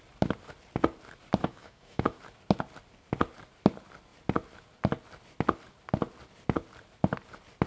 Sound effects > Human sounds and actions
footsteps, tile, walk
foley, footsteps, tile, walking